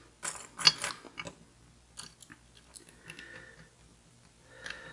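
Light metal clicks and scrapes of a lock pick and tension wrench working the pins of an ASSA V10 lock, with a cluster of sharper ticks about half a second in.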